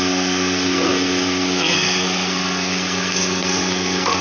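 Steady electrical hum over a faint hiss. There is a brief rustle about two seconds in and a single sharp click near the end.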